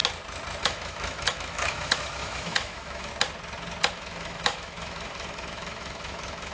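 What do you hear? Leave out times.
Tractor engine running steadily, powering the hydraulics of a forestry crane.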